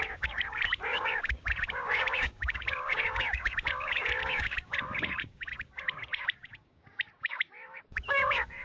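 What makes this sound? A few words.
quail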